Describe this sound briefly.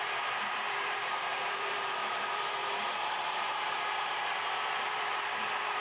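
Router on a ShapeOko CNC mill running steadily as its bit cuts through MDF, together with a shop vacuum drawing the sawdust through the dust shoe's hose. A steady whine over a dense rushing noise, without let-up.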